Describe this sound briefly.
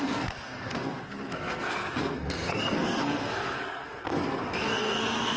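Radio-controlled solid-axle monster truck tumbling and driving on a concrete floor: several sharp knocks and clatters as it bangs over the ramp and onto its side.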